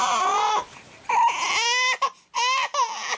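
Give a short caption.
Newborn baby crying in a string of about five wails with short breaks between them.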